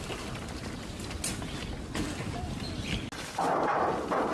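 Dry sticks crackling and snapping in a wood cooking fire, with a few sharp cracks, then a louder burst of rustling and snapping from about three and a half seconds in as more sticks are pushed into the fire.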